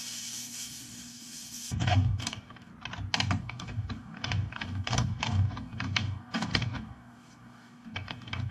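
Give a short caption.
Compressed air blown from an air-compressor nozzle over a chainsaw chain.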